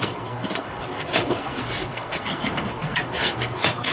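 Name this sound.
hammer on anvil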